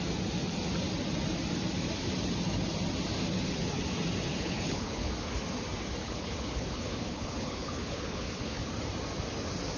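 Steady rushing noise of water pouring from a dam's discharge outlet. Its higher hiss drops slightly about five seconds in.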